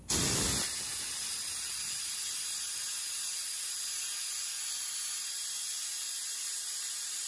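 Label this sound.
die grinder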